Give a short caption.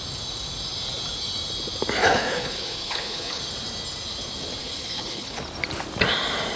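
A bird cooing.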